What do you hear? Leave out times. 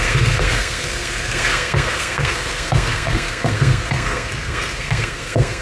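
Eggplant sizzling as it sautés in a pan while being stirred.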